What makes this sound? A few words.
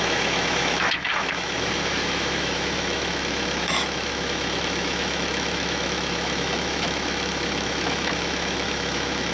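engine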